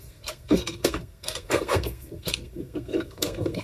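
Fingers turning the time-setting knob on the back of a plastic quartz wall clock movement, making soft, irregular clicks and rubbing as the hands are wound round.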